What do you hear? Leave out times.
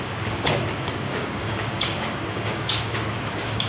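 Close-up chewing of crisp raw vegetables, raw winged bean.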